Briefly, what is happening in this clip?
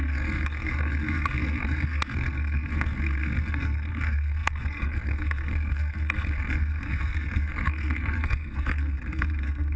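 Steady noise of a fat-tyre bike riding a dirt trail: tyres rolling over packed dirt and wind buffeting the bike-mounted camera, with a few faint knocks from bumps.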